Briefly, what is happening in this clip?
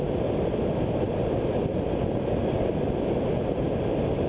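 Steady drone of a flex-wing ultralight trike's engine and pusher propeller in cruising flight, mixed with wind rushing over the microphone, unchanging throughout.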